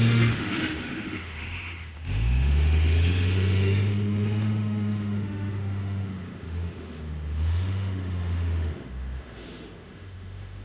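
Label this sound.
harvesting machine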